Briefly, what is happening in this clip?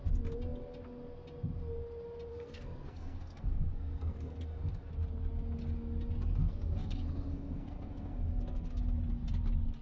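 Komatsu 931.1 forestry harvester heard from inside its cab: the engine running under load with a hydraulic whine that shifts in pitch as the crane and harvester head work.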